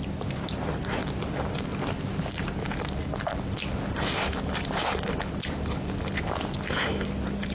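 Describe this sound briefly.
Close-miked eating of soft Black Forest cake with cream: wet chewing and mouth smacks, with irregular sharp clicks from the metal spoon in the mouth and against the cake board.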